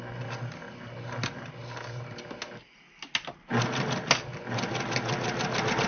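Electric domestic sewing machine stitching a seam through paired quilt fabric squares, its needle running in a fast, even rhythm. It stops for about a second near the three-second mark, then starts again louder.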